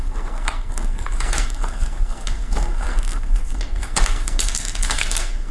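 Crinkling and rustling of a motherboard's metallic anti-static bag and its cardboard packaging insert being handled, in irregular crackles over a steady low hum.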